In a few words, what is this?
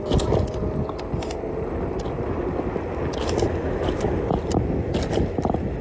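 small vehicle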